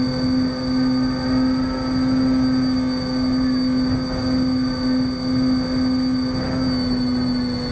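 Twin electric motors and propellers of an RC model plane (a twin-motor converted Multiplex EasyStar) heard from its onboard camera: a steady whine in flight over a rushing noise. Near the end the pitch dips a little as the throttle eases.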